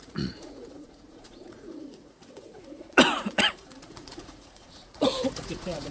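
Domestic pigeons cooing, low and repeating. Two louder, short calls cut in, about two and a half seconds in and again near the end.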